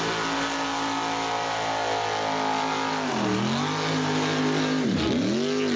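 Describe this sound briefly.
Mega mud truck engines running loud at full throttle, their pitch climbing and dropping over and over as the drivers get on and off the throttle through the mud pits.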